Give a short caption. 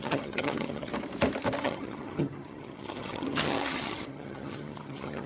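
Mud crabs being shaken out of a mesh crab pot into a plastic tub: irregular knocks and clatters of the pot frame, crabs and tub.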